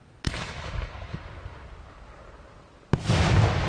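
Fireworks going off: two sharp bangs about two and a half seconds apart, each trailing off in echo. The second is followed by a louder, longer rumble.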